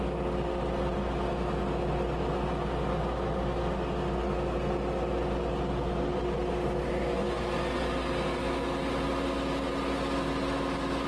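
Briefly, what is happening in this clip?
Table-mounted wood router running steadily at speed.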